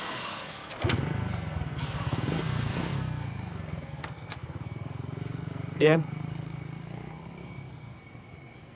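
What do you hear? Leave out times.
Small motorbike engines starting and running as a group rides off.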